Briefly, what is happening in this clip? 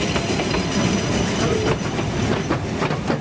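Steam-hauled train of coaches rolling past on a mountain rack railway, wheels clattering on the track.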